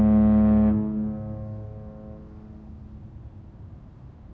Cruise ship horn harbour Saint John 191003
Series on horn blasts from cruise ship in harbour. Stereo spaced EM172s.